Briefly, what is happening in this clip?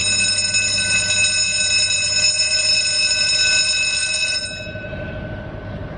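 Warning bell of a movable road bridge ringing steadily as the bridge closes to traffic.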